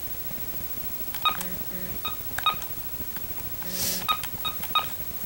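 A phone's keypad beeping as a toddler presses its buttons: about seven short, faint beeps of one pitch at irregular intervals, with a brief soft hiss a little after halfway.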